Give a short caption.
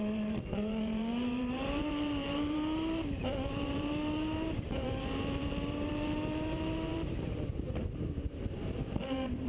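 Audi quattro rally car's turbocharged five-cylinder engine at full effort, heard from a camera on the car's body. Its pitch climbs and drops back over and over as it accelerates and changes gear.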